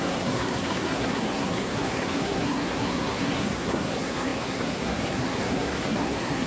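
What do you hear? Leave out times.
A stream flowing steadily.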